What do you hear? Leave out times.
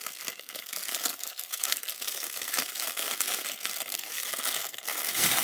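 Unboxing handling noises: a series of sharp knocks and clicks from the metal watch tin and its insert.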